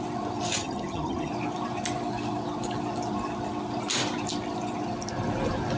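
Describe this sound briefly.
Steady hum and dripping trickle of water from an aquarium filter, under scattered soft clicks and mouth sounds of someone eating.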